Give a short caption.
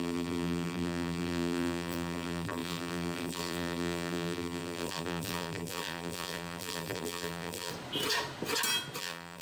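Hog intestine being scraped with a small blade on a wooden cutting board, to strip the inner lining for sausage casing: repeated rasping strokes.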